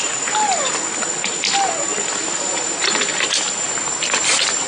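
Outdoor ambience with a steady high insect drone, two short falling calls in the first two seconds, and a few sharp clicks, the loudest about three and a half seconds in.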